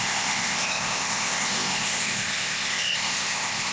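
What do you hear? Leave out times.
Power drill with a 3/8-inch bit drilling out the ignition lock tumbler of a steering column so it can be removed without a key.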